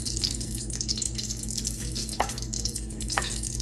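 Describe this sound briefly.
Desi ghee sizzling softly in a steel wok, with fine, steady crackling around a test piece of gond (edible gum): the ghee is not yet hot enough to puff the gum. A wooden spoon stirs it now and then.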